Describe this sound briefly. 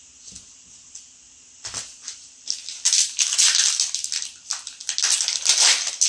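Trading cards and card packs being handled on a tabletop: a few light taps and clicks.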